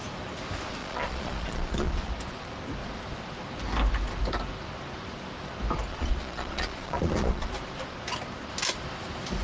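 Steady hiss of rain in a forest, with low wind rumbles on the microphone every couple of seconds and about ten scattered sharp ticks.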